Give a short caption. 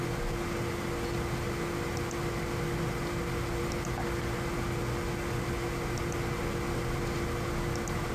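Steady hum of a computer fan.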